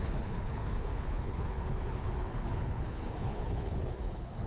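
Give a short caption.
Motorcycle riding heard from a camera on the bike: steady engine and rushing road and wind noise.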